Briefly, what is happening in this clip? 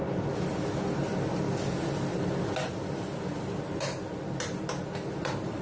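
Metal ladle stirring and scraping a beef and onion stir-fry in a stainless steel wok, with irregular clanks of the ladle against the pan, over a steady hum.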